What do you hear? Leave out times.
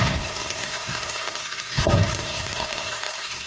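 Fried rice with vegetables sizzling in a hot pan as it is stirred and tossed with a wooden spatula.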